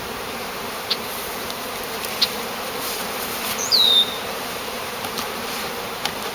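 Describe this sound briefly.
Honeybees buzzing steadily around freshly installed nuc colonies.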